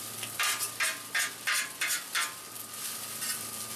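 Noodles sizzling in a discada while a utensil scrapes and tosses them: about six quick scraping strokes against the pan in the first two and a half seconds, over a steady frying sizzle.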